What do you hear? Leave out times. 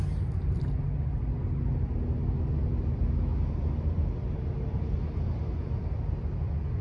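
Low, steady engine rumble with a faint hum.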